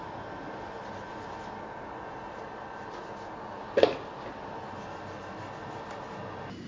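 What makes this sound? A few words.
workshop hum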